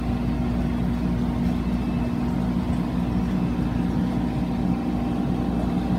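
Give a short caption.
Steady mechanical hum of a saltwater reef aquarium's water pumps, holding a few constant tones without change.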